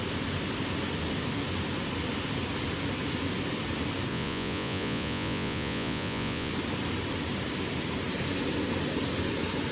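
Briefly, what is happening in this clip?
Steady rush of water from waterfall cascades, even and unbroken, with a faint thin high tone held over it.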